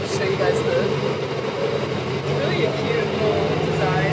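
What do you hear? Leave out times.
Steady low drone of a transit bus running, heard from inside the cabin, with voices talking over it.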